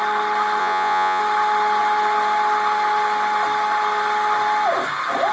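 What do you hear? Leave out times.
Stepper motors of a homemade drawer-slide CNC machine whining through three moves.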